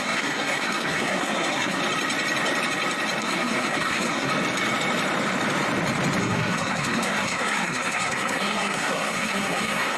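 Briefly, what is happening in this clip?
Motorized rail cart running steadily along the track, its engine and wheels making a continuous loud clatter.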